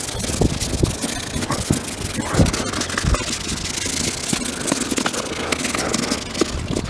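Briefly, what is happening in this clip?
Plastic masking sheet rustling and crinkling while a primed car wheel is handled and turned on a wooden board, with scattered light knocks and scrapes.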